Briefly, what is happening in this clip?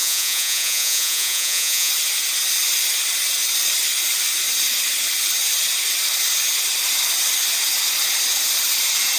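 Chorus of himeharuzemi cicadas (Euterpnosia chibensis) singing together, a steady high-pitched buzzing drone that holds unbroken throughout.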